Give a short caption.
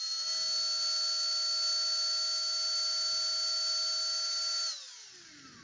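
Cordless handheld vacuum's small DC motor and fan whining as turbo mode is switched on.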